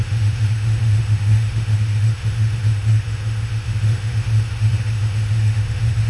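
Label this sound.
motorcycle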